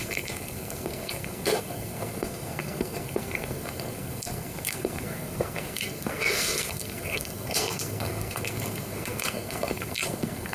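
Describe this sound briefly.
Close-miked chewing of soft, sticky braised pork: wet mouth sounds and lip smacks with many sharp, irregular clicks throughout.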